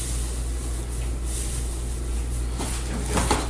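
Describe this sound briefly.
Shredded newspaper pouring from a bin into a plastic mixing bucket: a soft, steady rustling hiss.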